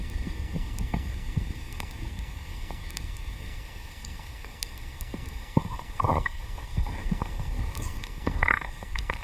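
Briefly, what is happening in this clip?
Underwater ambience picked up by a camera in its housing while swimming over a reef: a steady low rumble of moving water with scattered faint clicks and crackles.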